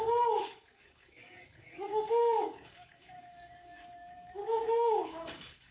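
Spotted dove cooing: three rounded coos about two seconds apart, with a held note between the second and third. Insects chirp steadily and high-pitched behind them.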